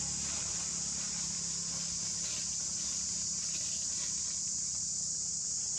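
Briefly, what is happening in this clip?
A steady, loud, high-pitched insect chorus drones without a break.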